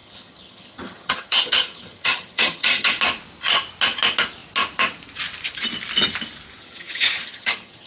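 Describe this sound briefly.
A steady, high-pitched chorus of insects.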